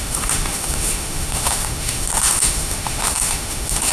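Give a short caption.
Master Morphix, a plastic 3x3 shape-mod twisty puzzle, being turned by hand: an irregular run of quick plastic clicks and clacks as its layers turn.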